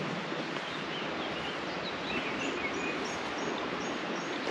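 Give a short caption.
Steady rush of flowing water from an irrigation canal.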